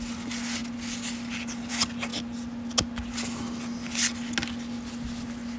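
Stack of freshly unwrapped baseball cards shuffled and slid against each other in the hands: soft scrapes and rustles with a couple of sharp card snaps, over a steady low hum.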